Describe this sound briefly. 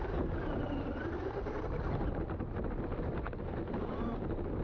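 FTX Carnage RC truck driving over a dirt woodland path, heard from a camera mounted on the car: the motor's pitch rises and falls with the throttle over steady rattling and rumbling of the chassis and tyres.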